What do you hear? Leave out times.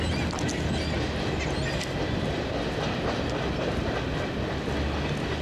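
Freight cars of a CSX manifest train rolling past on the rails: a steady rumble with scattered wheel clicks.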